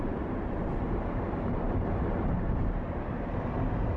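Steady road and tyre noise of a Tesla electric car driving at town speed, heard from inside the car, with no engine note.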